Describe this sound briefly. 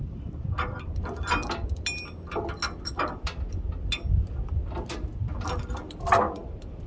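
Steel tie-down chain rattling and clanking as it is handled while chaining a load to a trailer.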